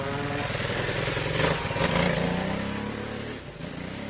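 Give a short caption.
A motorcycle engine running loud and revving, its pitch wavering up and down.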